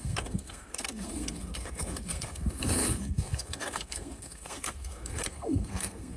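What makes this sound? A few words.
shovel attachment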